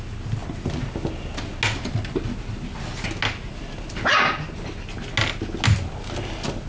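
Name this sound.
dog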